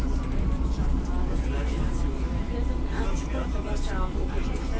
Soundscapes > Urban
CRWDWalla Ubahn Subway Wien Conversation Train Vienna
subway ride in vienna, wagon full of people recorded with 2 x Clippy EM272 + Zoom F3